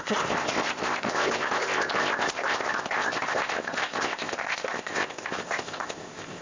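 Small crowd applauding: dense hand-clapping that starts at once and tapers off near the end.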